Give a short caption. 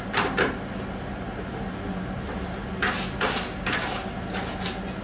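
Siamese cat scratching and digging in cat litter in a toilet-training tray.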